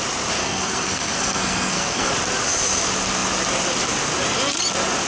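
City transit buses pulling into a terminal loop: a steady low engine hum over a wash of outdoor traffic noise, with one brief sharp click about four and a half seconds in.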